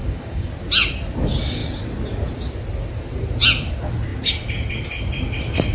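House sparrows chirping: short, high chirps about once a second, then a quick run of repeated chirps about three-quarters of the way through.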